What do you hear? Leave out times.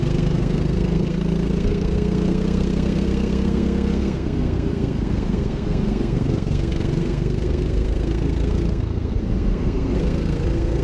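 A 200cc rental go-kart engine running hard on a lap, heard from the driver's seat. Its pitch climbs as the kart accelerates and drops off when the throttle is lifted, several times over.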